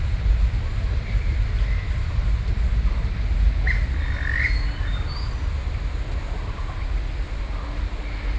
Xizhi, New Taipei City - Nature sounds
New Taipei City, Taiwan, 16 July 2012, ~08:00